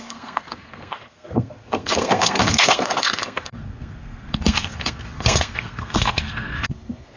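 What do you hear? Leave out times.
A car tyre rolling onto and crushing brittle things on asphalt, among them hard candy canes and a plate of small hard-shelled candies.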